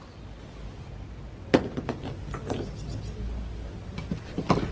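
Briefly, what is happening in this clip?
Rocks knocking against each other and the tarmac as a stone stack is handled.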